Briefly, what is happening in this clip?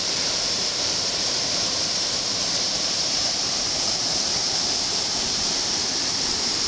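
Small forest waterfall pouring steadily into a rocky pool: a constant, even rush of falling and splashing water.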